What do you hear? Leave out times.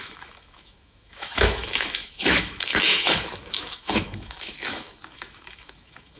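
Hands squishing, stretching and pressing a large glossy slime mixed with clay, giving wet clusters of quick clicks and pops from the sticky mass and trapped air. The sound comes in three louder spells with quieter handling between.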